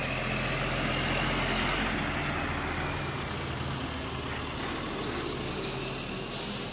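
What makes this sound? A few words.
lorry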